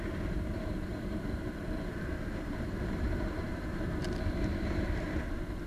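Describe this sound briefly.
Motorcycle being ridden at road speed: its engine runs at a steady pitch under heavy wind noise on the camera.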